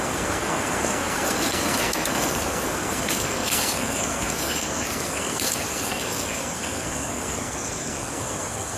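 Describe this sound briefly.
Insects trilling steadily at a high pitch over an open rural outdoor ambience.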